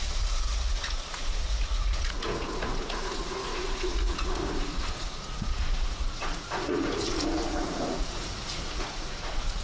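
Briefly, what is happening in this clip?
Halved boiled eggs frying in hot spiced oil in an iron kadai: a steady sizzle with scattered crackles and pops, and the scrape and tap of wooden spatulas turning the eggs.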